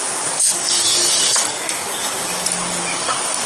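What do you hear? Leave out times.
Compressed air hissing in short spurts as an air chuck is pressed onto a lawnmower tire's valve stem to inflate it.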